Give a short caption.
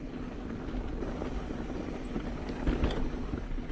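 Mountain bike riding a dirt trail: a steady rumble of tyres and a rattle of the bike over rough ground, with a few sharper knocks.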